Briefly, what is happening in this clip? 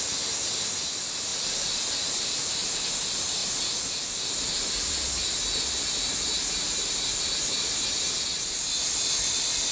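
Steady high-pitched outdoor insect chorus with a fast, fine pulsing, with a low rumble now and then.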